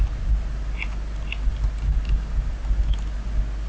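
Computer keyboard keys clicking a handful of times, faint and irregularly spaced, over a low steady hum.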